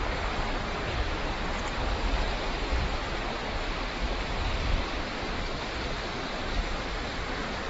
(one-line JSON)
{"title": "Guanshan Township, Taitung County - Walking along the stream", "date": "2014-09-07 11:13:00", "description": "Walking along the stream, Cicadas sound, Traffic Sound, Small towns", "latitude": "23.05", "longitude": "121.17", "altitude": "222", "timezone": "Asia/Taipei"}